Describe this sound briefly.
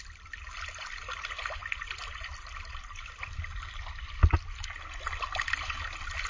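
Fast tidal current rushing and gurgling past a sit-on-top kayak's hull and around a foot dipped in the water, with several sharp knocks scattered through.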